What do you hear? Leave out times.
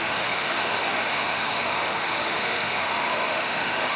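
Hair dryer switching on and running steadily, a loud rush of air with a faint motor whine, as it blows over wet gouache paint to dry it.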